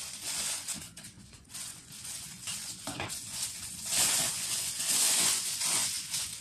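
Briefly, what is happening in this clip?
Flower stems and leaves being handled and pushed into a glass vase: scattered small clicks and taps.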